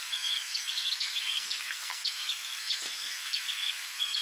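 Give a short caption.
Outdoor bush ambience.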